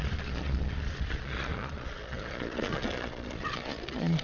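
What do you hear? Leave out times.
Mountain bike riding down a rough dirt singletrack: tyres rolling over the ground and the bike rattling with many small knocks, under a steady low rumble of wind on the camera's microphone.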